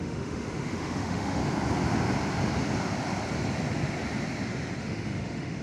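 Ocean surf breaking and washing up a sandy beach: a steady rush of waves that swells a little about one and a half seconds in.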